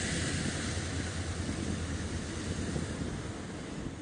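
Diesel suburban passenger train running at speed, heard from on board: a steady rumble of wheels on rails and the running train, fading out near the end.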